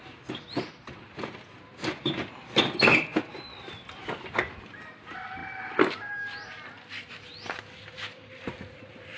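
Metal clanks and knocks as a Honda CRF150 engine is worked loose and lifted out of its frame by hand. A chicken calls in the background about halfway through.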